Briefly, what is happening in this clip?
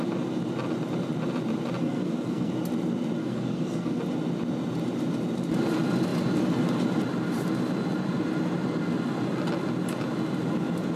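Boeing 777-200 cabin at cruise, heard from a window seat over the wing: the steady low drone of the engines and rushing air.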